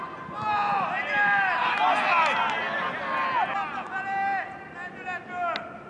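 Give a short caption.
Several footballers shouting and calling to each other on the pitch.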